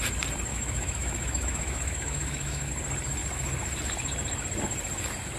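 Insects trilling steadily at a high pitch, over a low outdoor rumble, with a few faint clicks.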